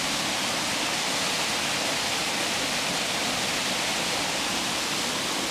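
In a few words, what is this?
waterfall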